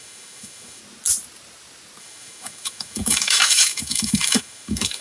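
A single sharp click about a second in, then the crinkling rustle of a clear plastic sheet of adhesive snowflake embellishments being handled, with a short last rustle near the end.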